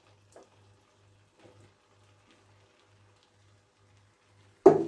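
Soft sizzling and faint crackling of a thick onion-tomato masala frying in a nonstick pan with shredded boiled chicken piled on top. Near the end there is a sudden, much louder sound lasting about a second.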